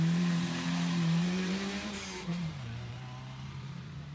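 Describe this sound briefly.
Peugeot 106 rally hatchback launching from a hill-climb start line.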